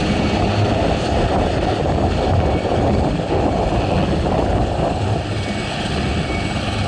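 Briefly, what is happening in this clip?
RAF Puma helicopters running on the ground: loud, steady turbine and rotor noise with a thin high whine held over it.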